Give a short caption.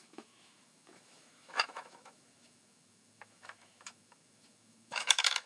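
Plastic Lego pieces clicking and clattering as small cargo boxes are handled and slid into a toy truck's trailer. The taps are scattered.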